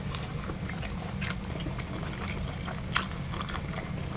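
People chewing pizza, with a few faint, short mouth clicks over a steady low background hum.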